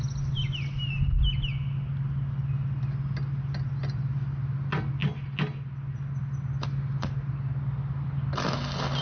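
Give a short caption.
Arc welding on a cast iron skillet's broken handle joint.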